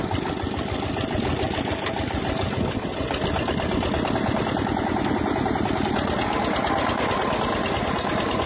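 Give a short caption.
Small engine of a homemade riding plow running steadily with a rapid, even beat while ploughing a flooded rice paddy.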